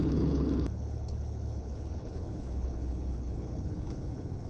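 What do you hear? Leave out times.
Lorry engine and road noise heard from inside the cab while driving.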